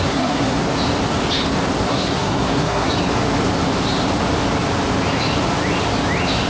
Soundscapes > Urban
exterior deck 20250507 01
Part of my "home ambience journal" pack, documenting an urban location over time under different environmental conditions. See the pack description for more about this location and its sonic characteristics. The ambiance of the rear deck of a house in the Central Hill neighborhood of Somerville, Massachusetts, in the Boston region. Recorded on 2025-05-07 at about 14:20. It was warm but cloudy: about 71F / 22C, 54% humidity, light breezes. The weather's not as sunny and the microphone pattern is different. This recording captures the sounds of bees buzzing in the wisteria bush that's about 5 yards / meters away from the listening position. The microphone pattern is different to portray this more clearly. The wisteria had just bloomed and there were a huge number of big bumblebees buzzing around in it. Audible elements: * Birds (House Sparrow, Mourning Dove).
ambiance, ambience, birds, boston, field-recording, massachusetts, somerville-ma, spring